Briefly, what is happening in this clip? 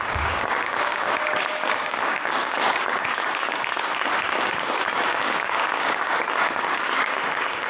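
Audience applauding, dense steady clapping that keeps up at an even level.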